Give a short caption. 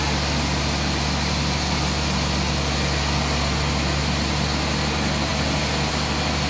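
Large log band-saw mill running steadily: a low machine hum under a broad hiss.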